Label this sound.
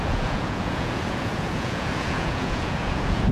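wind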